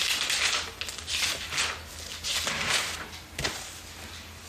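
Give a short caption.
Room noise in a church hall with people standing and waiting.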